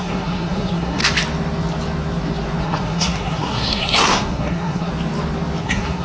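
Close-miked eating sounds of a person eating by hand: a sharp click a little over a second in, then wet biting and mouth sounds as a piece of fried egg goes into the mouth, loudest about two-thirds through, over a steady low hum.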